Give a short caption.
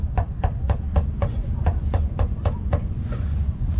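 Steel meat cleaver striking a thick round wooden chopping block as meat is chopped.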